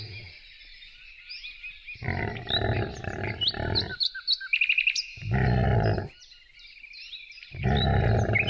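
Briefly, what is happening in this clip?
Brown bear growling.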